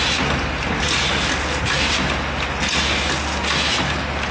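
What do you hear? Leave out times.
Automatic vertical liquid packing machine running through its cycles: a steady low motor hum.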